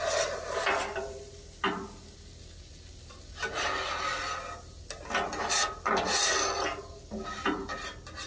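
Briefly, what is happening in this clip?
Metal scraper scraping the steel top of a Blackstone griddle in a run of rasping strokes with short pauses between them, clearing cooked-on residue off the cooking surface.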